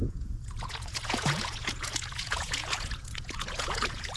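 Water splashing and sloshing in a trout stream, irregular and continuous from about a second in, as a hooked trout is played at the surface. Under it is a steady low rumble of strong wind on the microphone.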